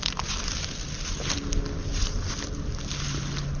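Light crinkling and rustling handling noise with scattered small clicks, and a faint low hum in the middle.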